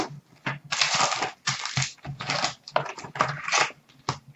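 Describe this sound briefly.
Hockey card packs and their box being handled, the pack wrappers rustling and crinkling in short, irregular bursts.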